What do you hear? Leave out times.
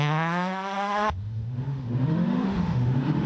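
Rally cars at full throttle on a special stage, one after another.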